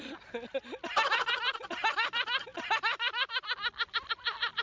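A man laughing hard: after a few short vocal sounds, a long unbroken run of quick "ha-ha" bursts starts about a second in, about four a second.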